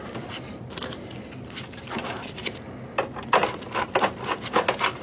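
Screwdriver turning a screw into a video projector's input panel: faint handling noise, then from about halfway a run of sharp, irregular clicks, several a second.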